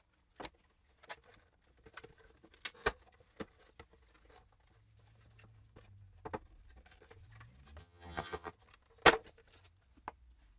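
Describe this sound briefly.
Irregular clicks, taps and clatter of a halogen headlight's plastic housing, chrome reflector and adjuster screws being handled and taken apart by hand.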